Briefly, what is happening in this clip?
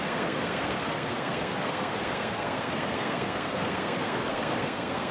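Whitewater rapids rushing steadily: a loud, even wash of churning river water.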